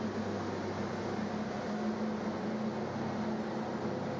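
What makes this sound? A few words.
track machine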